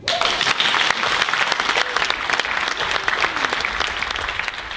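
Audience applause breaking out suddenly just after the start, dense clapping with a few cheering voices in it, slowly dying down toward the end.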